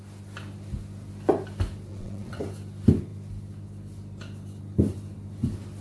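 Wooden rolling pin rolling out shortcrust pastry on a stone countertop: irregular dull knocks as the pin is pressed and pushed across the dough, over a steady low hum.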